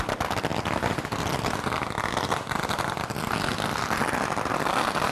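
A string of firecrackers going off: rapid bangs running together into a dense, continuous crackle.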